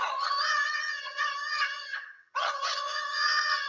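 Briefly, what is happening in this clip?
A French bulldog howling.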